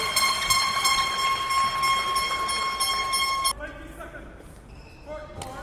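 A loud, steady, high-pitched horn-like tone held on one note, cutting off suddenly about four seconds in. After it come short squeaks and a sharp knock in a large hall.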